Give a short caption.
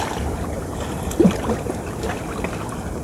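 Choppy river water lapping and sloshing over a steady low rumble.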